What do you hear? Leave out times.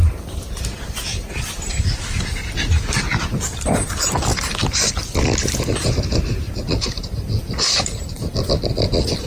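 A small black dog panting, and Nigerian dwarf goats' hooves scuffing and rustling on a sandy, leaf-strewn dirt road, with a few short sharp noises.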